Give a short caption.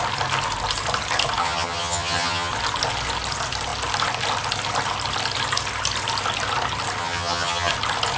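Small terracotta tabletop fountain running: a thin stream of water falls from a clay pot's spout into a clay bowl and basin with a faint, steady trickle.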